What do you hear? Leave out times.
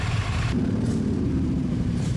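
Motorcycle engines running and idling, with revs rising and falling in the first part.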